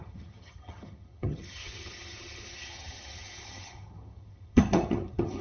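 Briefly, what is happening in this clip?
A thump.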